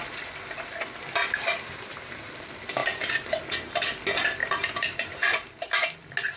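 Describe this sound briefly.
Tomato-onion puree sizzling and spitting as it goes into hot oil in a large metal pan.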